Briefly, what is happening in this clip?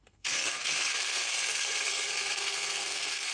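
Hand blender with a whisk attachment whipping cold heavy cream in a plastic beaker. A few clicks and knocks first.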